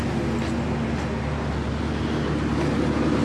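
Car engine running at a steady idle, a continuous low drone that grows a little louder near the end.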